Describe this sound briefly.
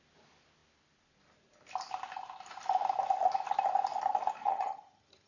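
Dark liquor poured from a glass decanter into a brandy snifter.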